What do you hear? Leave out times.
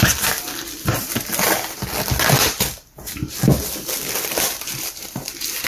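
Plastic shrink wrap on a cardboard board-game box being slit and torn off, crinkling and crackling irregularly throughout, with a few louder rips.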